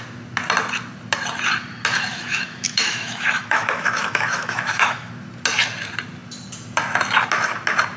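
Metal spoon stirring runny pumpkin bread batter in a glass mixing bowl, clinking and scraping against the glass in an irregular run of taps.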